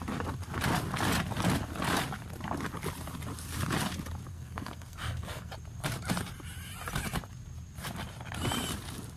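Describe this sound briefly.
Plastic bag crinkling and rustling as it is handled, in irregular bursts, together with rustling of dry grass underfoot.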